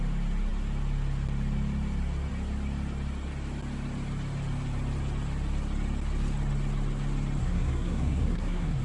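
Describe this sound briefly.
Ceiling fan running at high speed while wobbling on its downrod: a steady rush of air and motor hum over an uneven low drone that shifts in pitch.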